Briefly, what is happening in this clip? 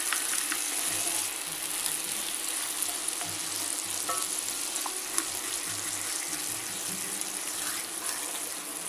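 Whisky and demi-glace peppercorn sauce sizzling and bubbling in a cast iron skillet, a wooden spoon stirring through it with occasional light clicks against the pan.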